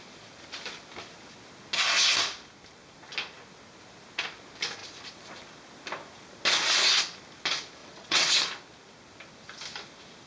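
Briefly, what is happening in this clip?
Bolo knife blade slicing through sheets of paper.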